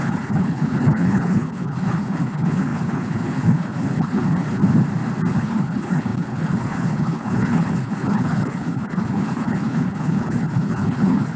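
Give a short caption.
Steady rushing background noise with no distinct events, such as a microphone picks up from a room or from traffic.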